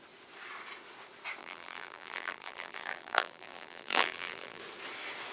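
Soft rustling and crinkling of toilet paper being handled and wrapped around a block of dry instant noodles, with small scattered handling clicks. Two sharper, louder handling noises come a little past the middle, under a second apart.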